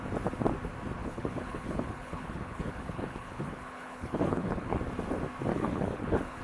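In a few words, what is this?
wind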